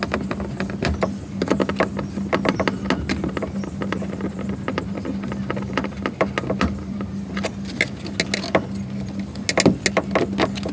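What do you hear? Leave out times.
Screwdriver and hand work on a plastic car door trim: irregular sharp clicks, taps and small rattles as the pull handle is fitted and screwed in, over a faint steady low hum.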